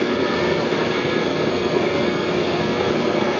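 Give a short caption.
Four-axis CNC mill's spindle running steadily, its polishing stone working the inside cutting edge of a nail clipper's top jaw, a continuous machine hum with a few steady tones in it.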